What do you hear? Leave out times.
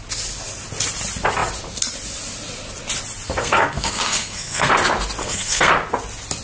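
Pages of a magazine being turned one after another.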